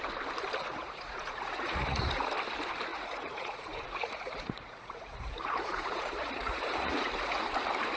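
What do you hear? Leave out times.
Fast creek water rushing and splashing over a shallow riffle.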